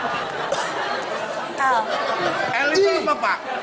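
Several men's voices talking over one another in short, overlapping exclamations, with no single clear speaker.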